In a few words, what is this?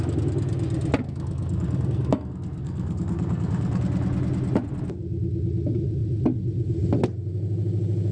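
car engine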